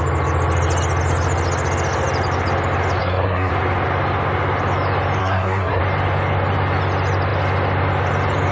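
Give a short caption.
V/Line A class diesel-electric locomotive running with a deep, steady engine drone that grows gradually louder.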